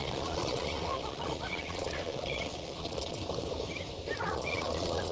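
A flock of sandgrouse calling, many short overlapping gurgling calls that grow denser about four seconds in.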